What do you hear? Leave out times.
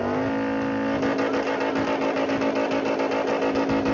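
Big-rig truck engine revved hard and held at a high, steady pitch.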